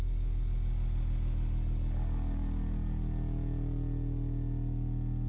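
Subwoofer playing a loud, steady 40 Hz test tone, driven hard by a Cicada FLX 2500.1 monoblock amplifier during a power test into a real speaker load. About two seconds in, a buzzier edge of added overtones comes into the tone.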